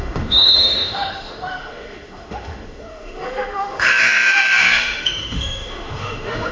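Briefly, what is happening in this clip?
Basketball dribbling and voices echoing in a gym.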